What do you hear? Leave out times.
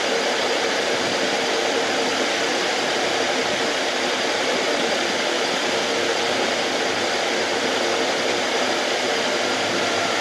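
Steady background hiss with a faint low hum, unchanging throughout.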